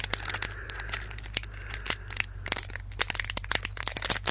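Foil wrapper of a Pokémon trading-card booster pack crinkling and tearing as fingers pick at its top to open it: a rapid, irregular run of small crackles.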